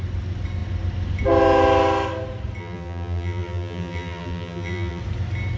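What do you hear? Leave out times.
Freight train's diesel locomotives approaching a grade crossing. The air horn sounds a series of loud chords, four long and two short, over a steady engine rumble, with the crossing signal's bell ringing faintly.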